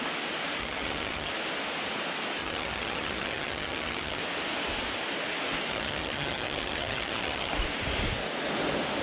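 Steady rushing of spring water flowing beneath the cave's breakdown rocks. A few dull low bumps come in near the end.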